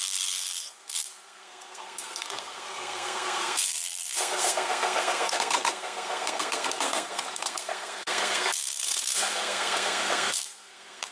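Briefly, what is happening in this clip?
Red cordless impact driver rattling bolts loose from a cast gearbox housing. It runs in several short bursts.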